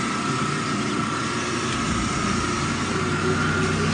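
Car engine running at low revs while the car reverses slowly into a garage.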